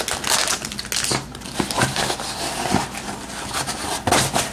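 A small cardboard box being opened by hand: its flaps and packaging rustle and crinkle in quick, irregular strokes, with a few sharper taps.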